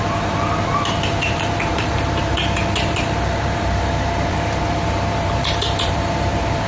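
Light clicks of typing on a smartphone: a quick run of about ten taps, then three more near the end, over a steady room hum.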